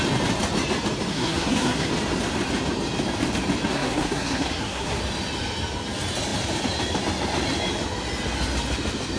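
Freight cars of a CSX manifest train rolling past at close range: a steady rumble of steel wheels on the rails, with a continuous clatter of wheels and couplers.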